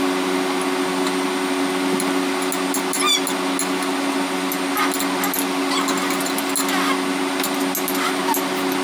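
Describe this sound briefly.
Metal spoons clinking and scraping against ceramic bowls now and then, over a steady low hum.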